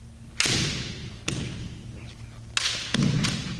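Kendo exchange: sharp cracks of bamboo shinai strikes and stamping feet on a wooden gym floor. There are about five in all: one just under a second in, one at about a second and a half, and a cluster of three near the end. Each is followed by a shouted kiai or hall echo.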